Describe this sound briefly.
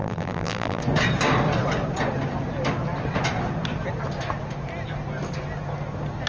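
Scattered knocks and clanks from a metal horse-race starting gate while horses are loaded. Under them are people talking in the background and a steady low hum.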